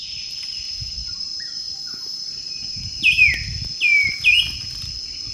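A steady, high-pitched insect trill. About halfway through, a bird gives three loud calls that slur downward, after a couple of softer chirps.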